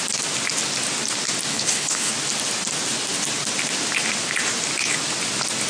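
A cat chewing soft, wet canned skipjack tuna, making faint, irregular little smacking clicks.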